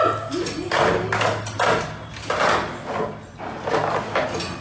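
A dog's paws tapping and scraping against window glass: a series of separate sharp taps, about one every half second to a second. A short whine comes near the start.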